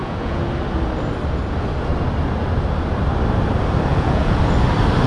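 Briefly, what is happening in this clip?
Steady city street traffic: motor vehicles running past.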